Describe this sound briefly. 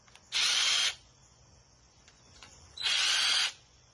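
Cordless drill/driver running in about seven short bursts, the later ones a little longer, as it backs bolts out of the mower engine's cylinder head cover, with a few light clicks between them.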